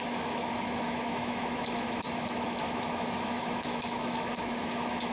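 Wooden spoon stirring a pot of green-lipped mussels in broth: scattered light clicks of shells knocking together, with one sharper click about two seconds in, over a steady hum.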